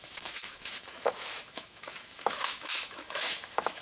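A string of sharp clicks and clatters, spaced unevenly over a few seconds, staged as a gun being loaded.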